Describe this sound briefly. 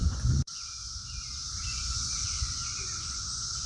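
Chorus of 13-year periodical cicadas: a steady, unbroken drone.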